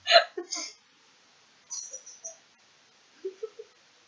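A short burst from a person's voice, like a hiccup or gulp, in the first second, followed by a few faint brief sounds and a short low voiced sound near the end.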